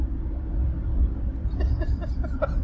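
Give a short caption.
Steady low road and engine rumble inside a moving car's cabin.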